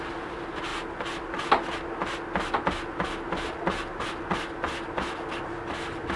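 Folded paper towel rubbing and dabbing over freshly dyed leather on a paper-towel-covered table, in quick soft strokes about three a second that start about half a second in. A steady low hum runs underneath.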